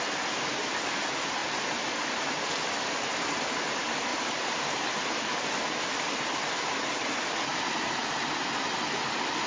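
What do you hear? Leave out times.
Shallow river running over stones.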